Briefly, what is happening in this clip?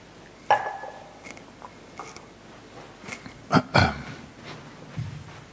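Scattered clicks and knocks of a small wall cupboard and the communion cruets being handled.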